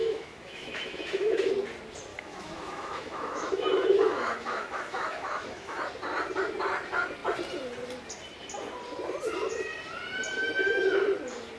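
A dove cooing over and over, a low coo every two seconds or so. Higher chirping joins it: a fast run of chirps in the middle and a rising call a little later.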